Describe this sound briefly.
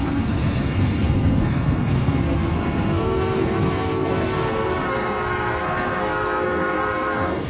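Freight train cars rolling past close by, with a steady rumble and wheel clatter.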